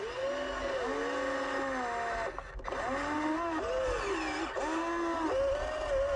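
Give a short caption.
Electric motors of a radio-controlled scale model Volvo EC160E excavator whining as the boom and bucket are worked.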